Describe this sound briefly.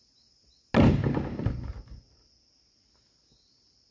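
Long green bamboo poles thrown down onto a pile of bamboo poles on bare earth.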